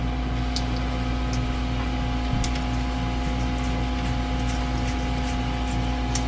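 A steady electrical hum with several held tones, and a few faint ticks as a screwdriver turns the hose-clamp screws on a rubber coupling of a PVC sump-pump discharge pipe.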